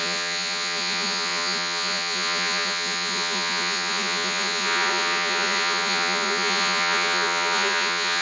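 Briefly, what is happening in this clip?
DJI F550 hexacopter hovering on its six motors and 8x4.5 propellers: a steady drone made of many stacked tones, with a thin high whine above them.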